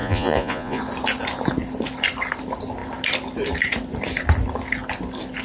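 A child eating noodles with a fork from a bowl: chewing and mouth sounds with many small, scattered clicks.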